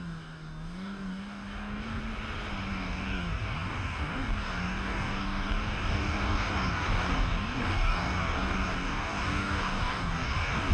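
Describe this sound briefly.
Personal watercraft engine running, its pitch rising and falling with the throttle, under a steady rush of spray and wind noise on the helmet camera.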